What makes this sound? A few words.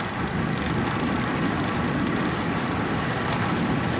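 wind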